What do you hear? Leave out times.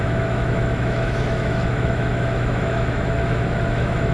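Electric fireplace running with a steady low hum and drone.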